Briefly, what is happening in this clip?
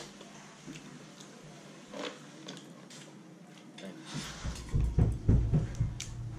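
Cooked Dungeness crab shell being cracked and picked apart by hand, with chewing.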